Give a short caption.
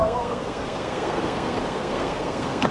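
Breaking surf and rushing wave wash, with wind buffeting the microphone.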